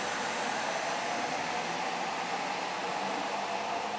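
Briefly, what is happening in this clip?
Berlin U-Bahn small-profile train pulling out along the elevated track: a steady rumble of wheels on rails under a motor whine that slowly rises in pitch.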